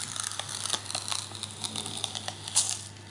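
Clear plastic security seal sticker being peeled off a cardboard box: the film crinkles and the adhesive crackles as it pulls away, with a few sharper, louder cracks near the end.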